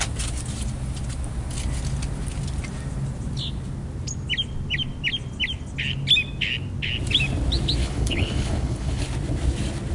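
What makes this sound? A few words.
fire, bird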